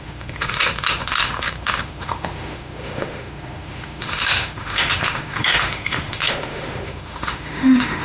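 Toy poodle eating from a plastic bowl: crisp crunching and clicking as it chews its food. The crunching comes in bursts of a second or two, with quieter gaps between.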